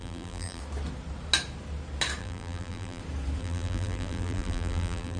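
Two sharp metallic clinks about three-quarters of a second apart, as a ceiling fan's wound stator and its metal parts are handled on a workbench, over a steady low hum.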